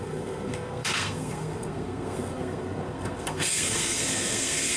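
M7 railcar toilet being flushed: a sharp clunk about a second in, then from about three and a half seconds a loud steady hissing rush of flush water and air into the stainless steel bowl.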